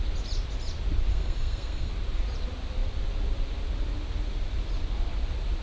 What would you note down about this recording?
(binaural recording) recorded at the river bank of Warta river. calm, quiet summer day. hum of the trees. birds circling over the water. chainsaw works on the other side of the river. ambulance horn pulsing through the whole recording. (roland r-07 + luhd PM-01bins)